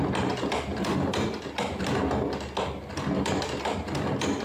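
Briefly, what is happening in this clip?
Hand-cranked cardboard horse automaton: its popsicle-stick cams and wooden followers clacking against the cardboard as the crank turns, a quick, uneven run of light taps.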